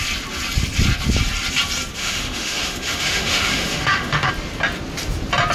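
A large lidded aluminium cooking pot being shifted and set down on sandy ground. There are dull knocks about a second in, and a few sharp clicks and scrapes later and again near the end.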